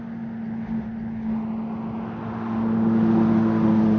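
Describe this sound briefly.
Chevrolet Corvette Z06's 5.5-litre LT6 flat-plane-crank V8 accelerating hard.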